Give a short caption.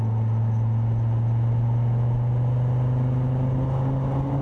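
Ford Focus RS Mk2's turbocharged 2.5-litre five-cylinder engine, with a full Milltek exhaust, heard from inside the cabin while lapping a circuit.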